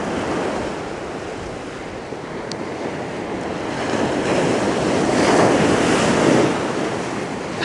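Ocean surf breaking and washing up a sandy beach, swelling louder about four seconds in, with wind on the microphone.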